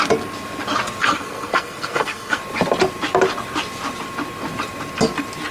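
Calves moving and feeding in a pen: irregular knocks, clicks and shuffles, with one sharp knock about five seconds in.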